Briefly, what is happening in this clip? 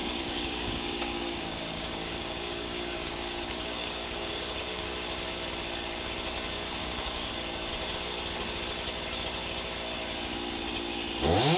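Two-stroke chainsaw on a homemade pivoting guillotine stand idling.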